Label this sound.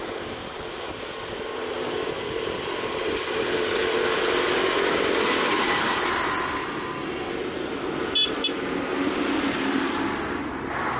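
tractor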